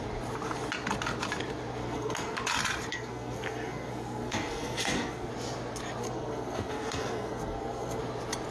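Light metallic clicks and clinks as the sheet-metal cover of a dishwasher's electrical junction box is unscrewed and lifted off, clustered about two seconds in and again near the middle.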